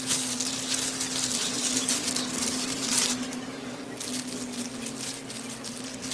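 Disposable plastic gloves crinkling and rustling as hands press and spread cooked rice over a sheet of dried seaweed, with soft patting of the rice. A steady low hum runs underneath.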